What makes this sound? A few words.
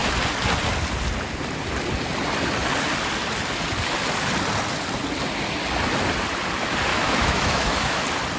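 ocean waves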